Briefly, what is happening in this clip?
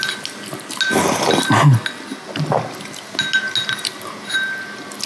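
Spoons and chopsticks clinking against small bowls while eating, many short clicks and several brief ringing clinks.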